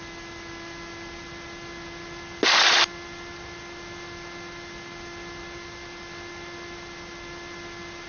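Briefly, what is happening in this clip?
Steady electrical hum and hiss on a Cessna 172's intercom audio feed.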